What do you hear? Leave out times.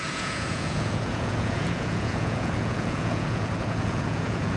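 Several military helicopters' turbine engines running on the ground, with thin rising whines.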